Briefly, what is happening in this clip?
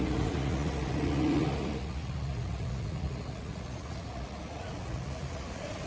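Street traffic on a wet road: car, bus and truck engines running and pulling through, with a broad hiss of tyres on wet asphalt.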